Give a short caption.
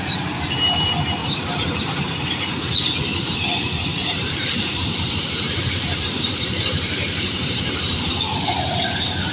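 Fieldking crawler combine harvester running steadily while it cuts grain, engine and machinery together, with faint thin high tones over the engine.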